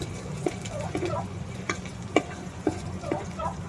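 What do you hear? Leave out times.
Diced meat and garlic sizzling in hot oil in a metal wok, with a steady high hiss. Over it come frequent sharp clicks and scrapes of a metal spatula stirring against the pan.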